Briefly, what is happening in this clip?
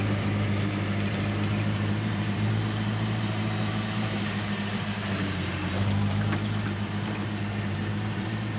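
Tractor-loader-backhoe's diesel engine running as the machine drives, heard from inside its cab.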